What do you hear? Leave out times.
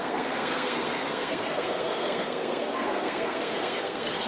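Wooden roller coaster train rumbling and clattering along its track, a steady, dense rumble throughout.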